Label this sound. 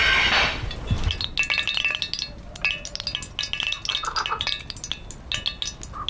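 clinking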